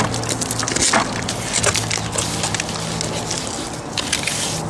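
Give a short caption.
Steel pointing trowel scraping and tapping on wet cement as the top of a brick chimney is smoothed: short irregular scrapes and clicks.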